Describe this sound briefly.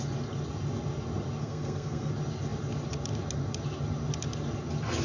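Sewage ejector pump running with a steady hum as it pushes water up its PVC discharge pipe through a standard swing check valve.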